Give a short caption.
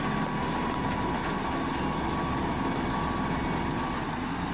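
Heavy diesel engine of a truck-mounted crane or lorry running steadily.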